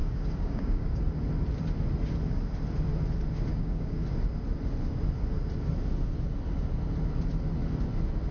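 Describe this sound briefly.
Airbus A380 cabin noise in the climb: the steady low rumble of its Rolls-Royce Trent 900 engines and airflow past the fuselage, heard from a window seat over the wing.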